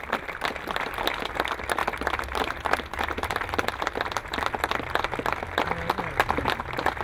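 Outdoor crowd applauding: many people clapping steadily.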